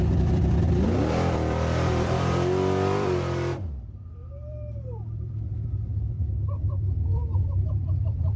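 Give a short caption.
Drag car engine at high revs, loud.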